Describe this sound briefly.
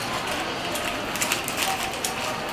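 Indistinct background voices over a steady hiss, with a few light clicks and knocks.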